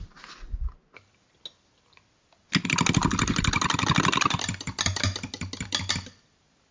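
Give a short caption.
Fork whisking eggs in a small glass bowl: rapid, even strokes in two long spells, after a few scattered sharp knocks.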